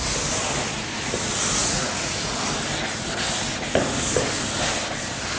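Rubbing strokes on a classroom board that swell and fade about once a second, with a couple of light taps.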